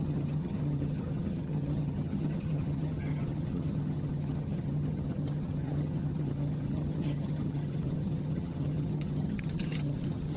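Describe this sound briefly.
Steady low rumble of a jet airliner's cabin noise during the descent to land, engine and airflow noise heard from inside the cabin.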